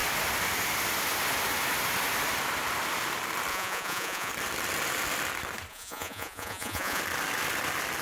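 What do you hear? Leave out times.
A long string of red firecrackers burning through in a dense, continuous crackle of rapid bangs.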